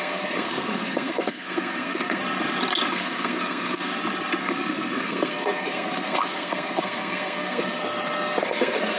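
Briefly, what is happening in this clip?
Steady hum of a small room, with several faint clicks and taps scattered through it.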